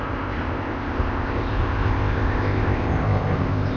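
Outdoor background noise: a steady low rumble that swells slightly through the middle.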